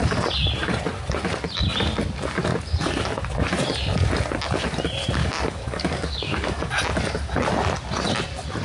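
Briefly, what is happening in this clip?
Footsteps of hikers walking steadily on a dry, leaf-littered forest trail, with the sharp ticks of trekking pole tips striking the ground in rhythm with the stride.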